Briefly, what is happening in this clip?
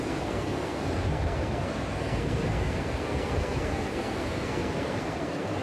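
Steady rush of a waterfall, with low, uneven wind buffeting on the microphone.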